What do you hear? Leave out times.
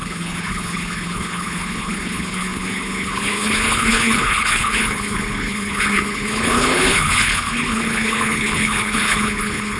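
Sport motorcycle engine running under way.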